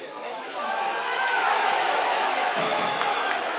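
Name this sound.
commentator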